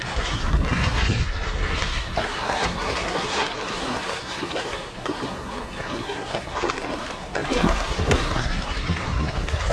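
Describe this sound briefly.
Wind buffeting an action camera's microphone held just above the water.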